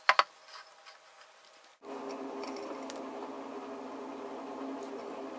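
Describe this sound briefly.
Light clicks and taps as a hardened clay mask is turned over and handled on a tabletop.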